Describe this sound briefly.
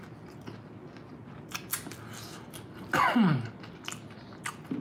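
Mouth chewing a bite of crisp deep-fried food, with faint crunches and wet mouth sounds.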